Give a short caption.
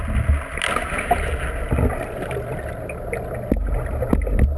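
Muffled water noise picked up by a camera held underwater, with a low rumble and scattered sharp clicks and knocks.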